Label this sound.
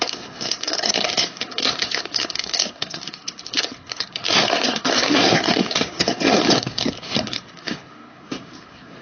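card pack wrapper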